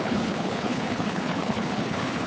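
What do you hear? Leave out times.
Muddy floodwater rushing and churning in a river in spate: a loud, steady, unbroken noise of fast-moving water.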